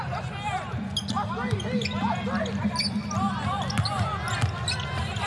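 Basketball game sounds on a hardwood court: the ball dribbling in sharp knocks and sneakers squeaking in many short chirps. Under them runs a steady arena hum.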